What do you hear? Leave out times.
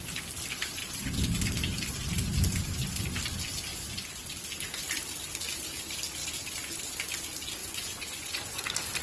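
Steady rain falling, a continuous hiss dotted with many fine drop ticks.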